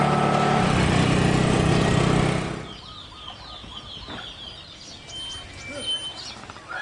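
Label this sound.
motor scooter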